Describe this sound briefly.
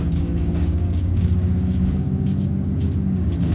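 Double-decker bus heard from inside, its engine running with the note rising and falling as it changes speed, over road noise and frequent small knocks and rattles.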